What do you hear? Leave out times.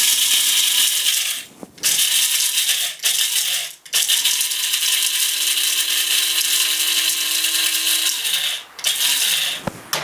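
Electric blade coffee grinder grinding toasted coriander seeds, black pepper and cloves in about five pulses, whole spices rattling against the spinning blade.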